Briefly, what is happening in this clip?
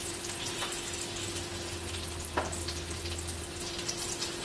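Mahi mahi fillets frying in a pan, a steady sizzle and crackle, with a few light taps of a utensil against the pan.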